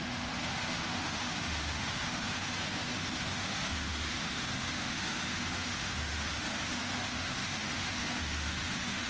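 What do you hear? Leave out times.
Automatic rollover car wash running.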